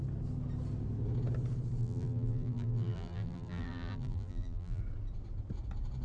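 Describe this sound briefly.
Pickup truck driving on a dirt road, heard from inside the cab: a steady engine hum and tyre rumble.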